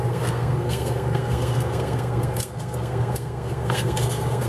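Fingers peeling the thin papery skin off a baked jackfruit seed: faint, scattered crackles and scratches over a steady low hum.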